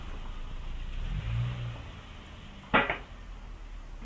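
A car's engine fading as the car moves away, with a brief low hum partway through. A single sharp click comes about three seconds in.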